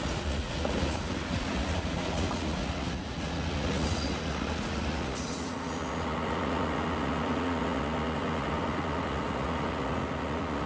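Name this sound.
diesel train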